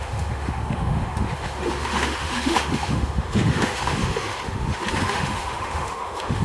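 Sloshing and splashing of someone wading through shallow muddy water, irregular steps and hand movements in the mud. About six and a half seconds in, wind buffeting the microphone comes in louder.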